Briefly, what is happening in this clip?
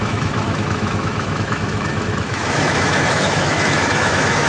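Tractor engine running steadily.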